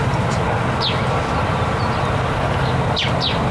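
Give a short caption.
KiHa 40 diesel railcar train approaching and drawing into a station, its engine rumble growing steadily louder.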